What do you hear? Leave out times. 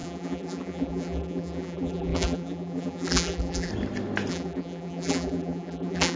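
Newly hatched ducklings peeping faintly in short runs, with scattered taps and scrabbling on a perforated metal hatcher tray as they are handled, over a steady low hum.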